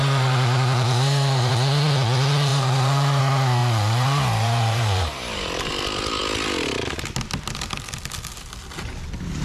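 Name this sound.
chainsaw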